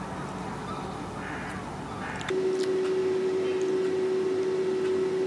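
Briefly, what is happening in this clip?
A bumblebee buzzing at cyclamen flowers, a low steady hum.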